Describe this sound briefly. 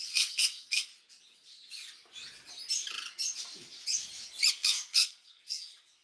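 Small parrots calling.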